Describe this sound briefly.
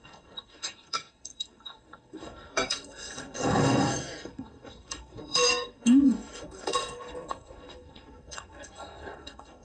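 Forks and spoons clicking and scraping against glass bowls of noodle soup.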